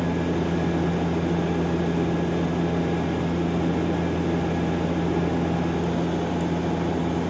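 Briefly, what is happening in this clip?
Cabin drone of a DHC-8-Q400 in flight, from a window seat beside the propeller: its Pratt & Whitney PW150A turboprops and six-blade propellers give a steady low hum with a constant tone, over steady rushing air noise.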